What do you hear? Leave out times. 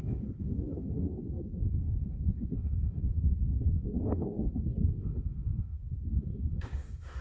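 Wind rumbling on a phone microphone on an open fell: a steady, muffled low rumble with no higher sounds.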